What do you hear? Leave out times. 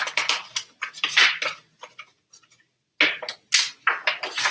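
A man coughing, in about six short bursts with pauses between them.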